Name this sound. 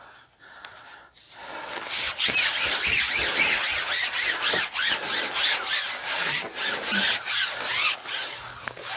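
fishing pole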